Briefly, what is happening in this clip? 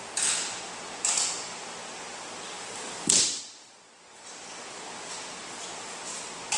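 A handful of short knocks and clatters.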